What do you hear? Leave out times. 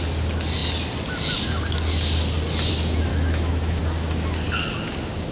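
Forest ambience with animals calling over and over.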